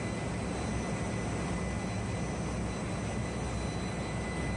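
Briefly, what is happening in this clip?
Steady workshop drone during arc welding on a ship's main-engine exhaust valve: an even noise with a constant low hum and a thin high whine.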